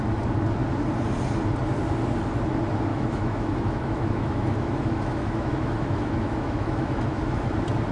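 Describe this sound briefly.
Steady low drone of road and engine noise heard from inside a vehicle cruising at highway speed, unchanging throughout.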